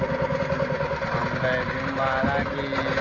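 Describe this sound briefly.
Engine of a small wooden outrigger boat running steadily at low speed, with a constant low drone and even pulsing.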